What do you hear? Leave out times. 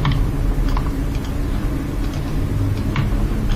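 About six faint, irregularly spaced clicks from a computer's input devices as the software is worked, over a low steady hum.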